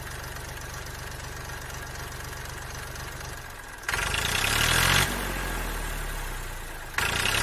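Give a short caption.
A tractor engine idling with a steady rapid low beat.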